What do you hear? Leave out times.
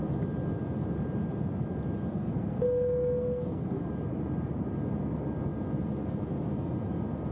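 Airbus A319 twin jet engines at take-off power, heard from inside the cabin: a loud, steady rush with faint whining tones over it, through the take-off roll and the climb after lift-off.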